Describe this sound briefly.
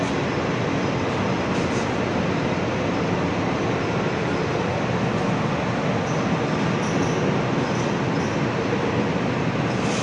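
Industrial shot blasting machine running: a steady, even rushing noise.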